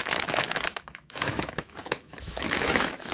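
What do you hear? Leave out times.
Crinkly packaging crumpling and rustling as it is handled, in long runs with a few brief pauses.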